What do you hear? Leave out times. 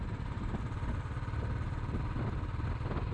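Royal Enfield 500's single-cylinder engine running steadily at low road speed, heard from the bike itself while riding.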